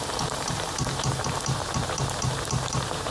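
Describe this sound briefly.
Potato pieces deep-frying in hot oil: a steady sizzle full of quick crackles and pops.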